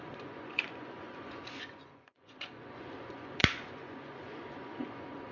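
Small plastic clicks from handling a battery-powered handheld coffee beater as its battery cap is closed, with one sharp snap about three and a half seconds in.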